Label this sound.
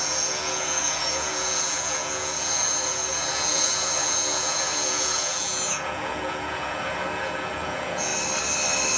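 metal squeal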